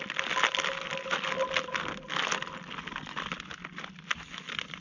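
Plastic food pouch crinkling and crackling in quick irregular clicks as it is squeezed and shaken to empty diced meat into a skillet.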